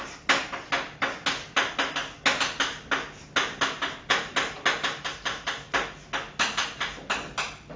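Chalk tapping and scraping on a blackboard as Japanese characters are written stroke by stroke: a quick run of sharp strokes, about four to five a second, stopping shortly before the end.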